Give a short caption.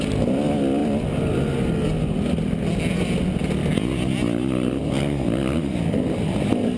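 Off-road dirt bike engine heard close up from on board, revving up and down continuously as the throttle is worked along a rough trail.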